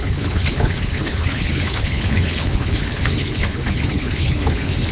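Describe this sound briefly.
Beef steaks sizzling as they fry in a deep pan of bubbling melted butter.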